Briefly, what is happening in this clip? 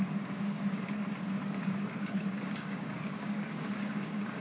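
Scarlett glass electric kettle heating water to the boil.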